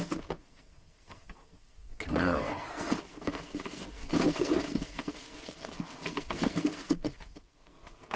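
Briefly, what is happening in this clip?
Hands handling and swapping blister-carded diecast cars: card and clear plastic rustling, scraping and tapping in short irregular bursts.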